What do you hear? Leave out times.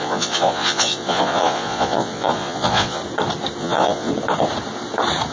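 Pit bull gnawing on a bone-shaped chew toy.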